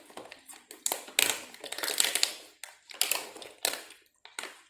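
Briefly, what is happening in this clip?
Someone eating fried chicken by hand: chewing, with scattered clicks and crackles from fingers picking food out of a clear plastic takeaway box.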